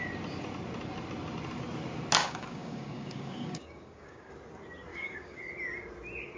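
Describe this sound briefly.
Pliers working on old TV circuit boards.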